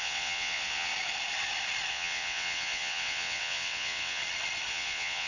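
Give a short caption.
Chipboard crawler track of a prototype model tractor turning on its geared drive, a steady mechanical whirring and ratcheting clatter.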